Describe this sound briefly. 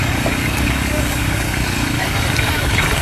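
Car and motorcycle engines running at low speed as vehicles roll slowly past, with people talking in the background.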